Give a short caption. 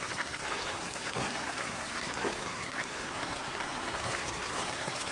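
Chicken deep-frying in hot oil in a cast-iron cauldron: a steady crackling sizzle, dense with fine pops.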